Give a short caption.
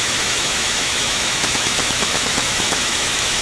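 Steady background hiss.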